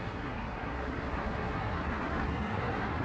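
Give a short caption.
Steady road traffic noise, a dense rush of tyres and engines.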